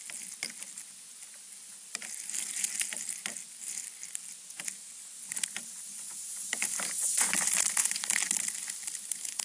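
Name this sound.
paddling water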